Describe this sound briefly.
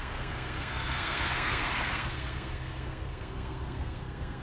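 A vehicle's engine running steadily on the road, with road noise.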